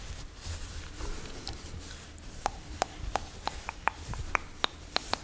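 Long fingernail tapping on the printed logo of a sports bra: a run of light, sharp clicks, about three a second, that begins about two seconds in.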